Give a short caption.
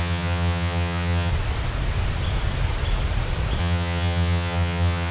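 Lakeside outdoor ambience: a steady low wind rumble on the microphone.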